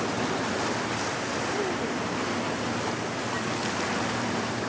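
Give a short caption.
Wind buffeting the microphone over churning water from the stern wash of a passing 1967 Great Lakes bulk freighter.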